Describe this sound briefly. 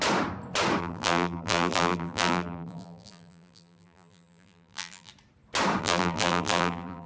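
Handgun shots fired in fast strings, several shots each, ringing off the walls of an indoor range. About seven strings come in turn, with short quiet gaps between them while the shooter moves and reloads.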